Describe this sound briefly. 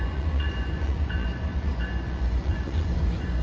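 Freight train with diesel locomotives approaching and passing close by.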